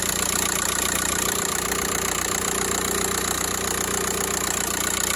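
VW 1.9-litre TDI turbo-diesel four-cylinder idling steadily, a little loud and noisy in the usual diesel way, heard close up in the open engine bay.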